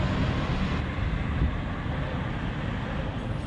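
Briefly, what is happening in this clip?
Steady traffic noise from vehicles on wet, flooded roads.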